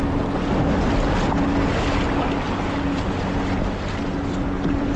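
Bixpy electric kayak motor running with a steady hum, under the rush of water along the kayak's hull and wind on the microphone.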